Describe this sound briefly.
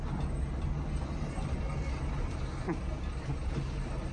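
Hino R260 diesel bus under way, heard from the passenger cabin: a steady low engine and road rumble.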